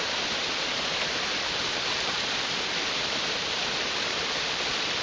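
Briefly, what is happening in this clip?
Small mountain waterfall cascading down rock ledges.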